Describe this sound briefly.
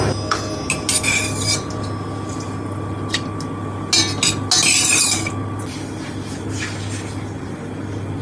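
Kitchenware clinking: a ladle knocking against a stainless steel saucepan and soup bowls being set down on a wooden tray, a few scattered clinks and knocks.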